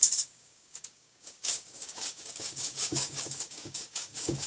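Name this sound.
paintbrush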